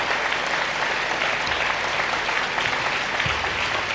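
Large crowd applauding steadily, a dense even clapping.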